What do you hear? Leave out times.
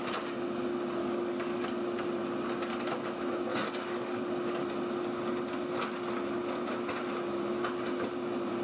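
JCB backhoe loader working, its diesel engine running steadily with a constant hum while the rear bucket scrapes and drags stony soil, giving scattered clicks and clatters of stones and grit.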